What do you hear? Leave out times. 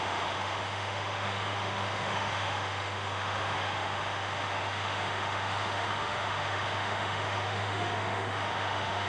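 Large whole-tree chipper's engine running steadily as a loader feeds bamboo stems into it for chipping.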